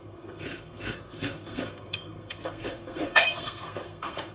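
A spoon clinking and scraping against a bowl and a metal pan in short, scattered taps as a beaten egg is emptied over raw chicken pieces. The sharpest clink comes a little past three seconds in.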